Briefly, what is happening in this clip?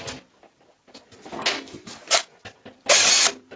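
Hands-on workshop handling: a thin plastic hardware bag crinkling as it is opened and rummaged, with small metal fittings clicking and knocks and scrapes from a metal trash can and its lid.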